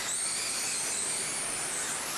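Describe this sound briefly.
Several 1/10-scale electric RC sprint cars racing on a dirt oval. Their electric motors make a high whine that rises and falls in pitch, several cars overlapping, over steady tyre and track noise.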